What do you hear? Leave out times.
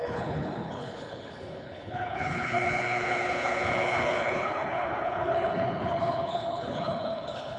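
A basketball dribbled and bouncing on a hardwood court during play, with players' shouts and calls echoing in a large gym.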